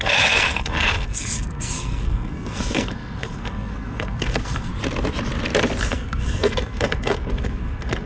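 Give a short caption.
HB Toys ZP1003/ZP1004 RC crawler driving over rough ground, its bouncy plastic body rattling with many short clicks and knocks and its tyres rubbing against the body.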